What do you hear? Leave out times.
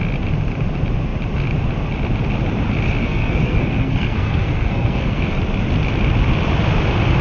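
Steady rush of wind over the airframe and onboard camera of a radio-controlled slope-soaring glider in flight.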